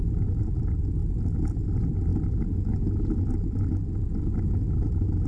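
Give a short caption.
Steady low rumble of wind and road noise on the microphone of a moving bicycle, with faint scattered clicks and rattles.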